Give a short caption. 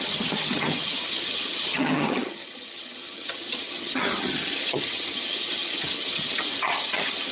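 Steady hiss, like rushing water, from work on a kitchen sink drain line clogged with grease. Scattered sharp knocks and clatters punctuate it.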